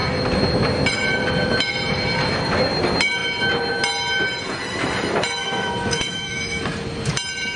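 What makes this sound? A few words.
train bell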